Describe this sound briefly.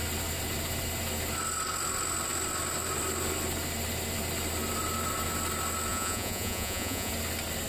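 Metal lathe running with a tool bit turning down a G-10 ferrule on a carbon fiber cue shaft, giving a steady machine hum with repeated high-pitched cutting passes.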